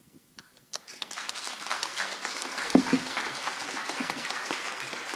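Audience applauding, the clapping starting about a second in and running on steadily, with one louder knock about three seconds in.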